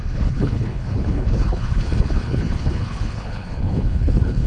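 Land Rover Defender 110 rolling slowly down a wet, stony track toward the microphone, its engine running, with heavy wind buffeting on the microphone.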